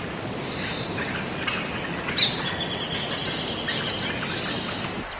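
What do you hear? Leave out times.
Outdoor nature ambience: birds chirping in short high trilled phrases over a steady background hiss.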